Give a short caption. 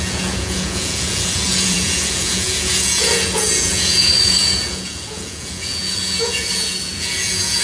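A freight train of covered hopper cars rolls past close by.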